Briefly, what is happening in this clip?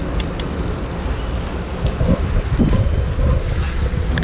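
Bicycle being ridden, heard from a handlebar-mounted camera: a steady low rumble of wind and tyres on the microphone, with frequent clicks and rattles from the bike.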